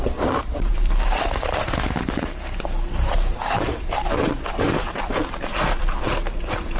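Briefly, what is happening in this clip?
Ice being bitten and chewed in the mouth close to the microphone: a dense, uneven run of crackling crunches. It is first purple shaved ice eaten from a spoon, and later soft frozen white ice blocks bitten by hand.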